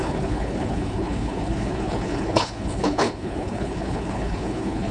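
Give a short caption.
Stir-frying at a commercial gas wok range: a steady noise from the burners and exhaust hood, with a metal ladle and spatula clanking against the wok a few times.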